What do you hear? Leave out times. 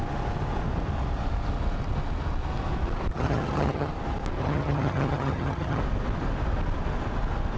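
Wind buffeting the microphone over the steady running of a Cagiva Gran Canyon 900's air-cooled Ducati V-twin at cruising speed on the open road.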